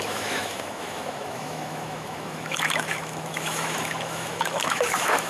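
Water splashing and sloshing in short bursts, once about halfway through and again as a longer cluster near the end, over a faint steady hum.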